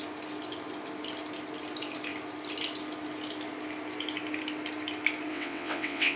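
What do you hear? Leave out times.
Marinated paneer cubes shallow-frying in hot oil, with a steady crackling sizzle, while a flat spatula now and then clicks and scrapes against the non-stick pan as the pieces are lifted out. A steady low hum runs underneath.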